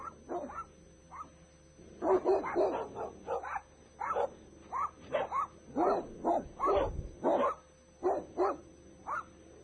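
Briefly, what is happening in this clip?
Two dogs barking over a telephone line, in quick runs of short barks with brief pauses between them.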